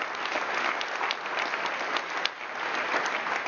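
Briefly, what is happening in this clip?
Audience applauding, with dense, steady clapping throughout.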